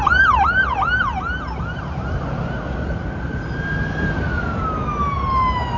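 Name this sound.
police siren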